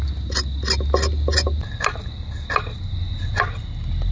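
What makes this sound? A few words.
knife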